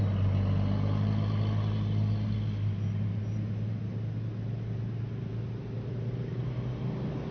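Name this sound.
engine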